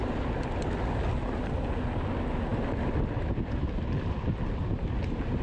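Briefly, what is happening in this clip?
Wind rushing over the microphone of a camera carried on a bicycle while riding at speed: a steady low rumble with scattered small clicks and rattles.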